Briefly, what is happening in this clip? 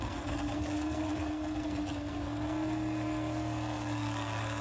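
Pulling tractor's engine revving hard.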